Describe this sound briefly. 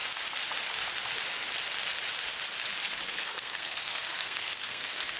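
Audience applauding.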